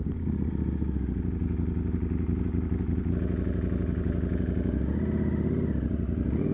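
Ducati Streetfighter V4's V4 engine running at low revs as the bike rolls slowly behind traffic: a steady low rumble whose pitch wavers a little in the second half.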